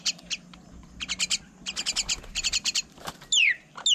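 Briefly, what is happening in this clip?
Mynas at a feeding table calling.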